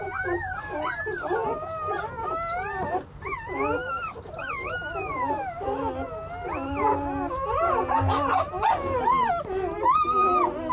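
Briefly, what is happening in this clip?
Newborn English Pointer puppies crying and squealing: many high, thin calls overlapping, each rising and falling in pitch.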